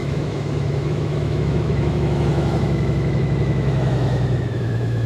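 Honda Gold Wing's 1833 cc flat-six engine running steadily while riding at street speed, heard from the rider's seat over a steady rush of road and wind noise; the engine's pitch steps down slightly about four and a half seconds in.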